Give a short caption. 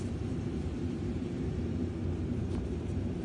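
A steady, low mechanical drone, like an engine running, with a few faint ticks.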